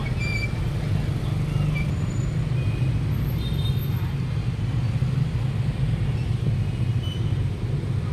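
Steady city traffic din of motorbikes and cars, with a vehicle horn sounding near the end.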